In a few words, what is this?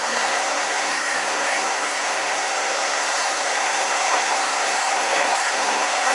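hair dryer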